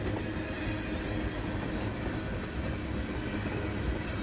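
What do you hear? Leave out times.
Freight train of tank cars rolling steadily past at close range.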